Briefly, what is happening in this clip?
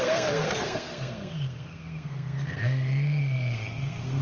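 Underground Racing twin-turbo Lamborghini Gallardo V10 accelerating hard, heard from a pacing car: the engine pitch climbs and falls back at each gear change.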